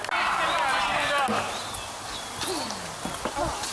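People talking, with one sharp knock about one and a half seconds in.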